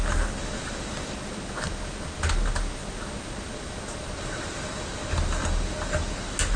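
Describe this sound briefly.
Irregular, scattered clicks of a computer keyboard and mouse over a steady background hiss.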